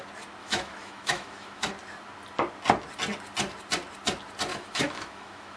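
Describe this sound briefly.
Kitchen knife chopping pickles on a plastic cutting board.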